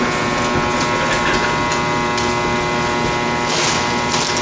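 Steady electrical hum made of several fixed tones, with faint scattered ticks and one short burst of hiss-like noise a little under four seconds in.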